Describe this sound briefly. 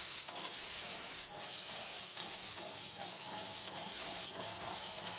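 Two-foot-gauge steam locomotive heard from the cab: a steady loud hiss of steam, with exhaust chuffs that come quicker as the engine gets under way.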